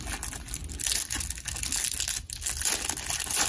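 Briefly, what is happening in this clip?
Clear plastic wrapper of a trading-card pack being torn open and crinkled.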